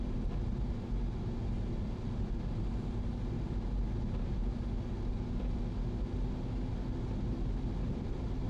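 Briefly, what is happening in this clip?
Steady road noise of a car driving, heard from inside the cabin: engine and tyre rumble with a constant low hum.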